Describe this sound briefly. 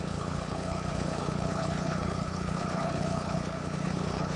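Small gas engine of an Ariens 22-ton hydraulic log splitter running steadily, with a few brief dips in pitch.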